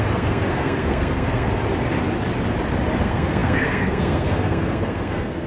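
Passenger train's coaches rolling away over the track, a steady rumble of wheels on rails that fades out near the end. A short bird call about four seconds in.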